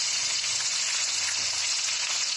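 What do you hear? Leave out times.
Sliced onions frying in hot mustard oil in a metal kadhai, a steady sizzle.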